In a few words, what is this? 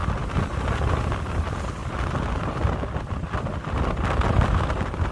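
surf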